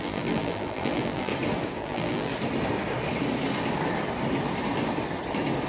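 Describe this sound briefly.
Train horn blaring in blasts that step down from a higher to a lower note.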